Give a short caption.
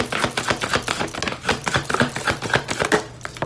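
A deck of oracle cards being shuffled overhand by hand.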